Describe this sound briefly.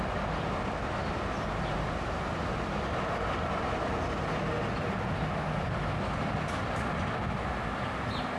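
Two coupled D1 diesel multiple units running past: steady rolling noise of the carriages on the rails, with a diesel engine's drone from the power car.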